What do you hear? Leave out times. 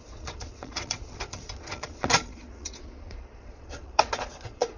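Irregular small metal clicks, taps and scrapes from a screwdriver and fingers working the parts of a Hasag 351 L petrol pressure lamp loose, with a few sharper knocks, over a low steady rumble.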